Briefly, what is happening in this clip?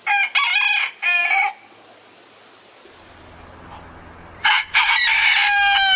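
Roosters of several breeds crowing one after another, five crows in all.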